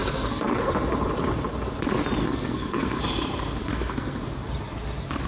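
Hard pelota ball being struck by hand and smacking off the front wall and floor of a frontón, a few sharp cracks with a short echo after each, the loudest about half a second in and others around one and a half and two and a half seconds in.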